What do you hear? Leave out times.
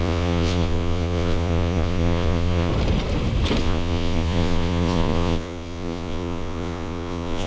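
Mountain bike riding over a rough, rocky trail: tyre noise on dirt and stone, with the bike rattling and clattering over bumps and wind rumbling on the microphone.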